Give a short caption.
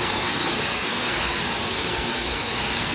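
Grain pouring steadily from a pipe spout into a woven plastic sack: a continuous hissing rush, with a faint low hum underneath.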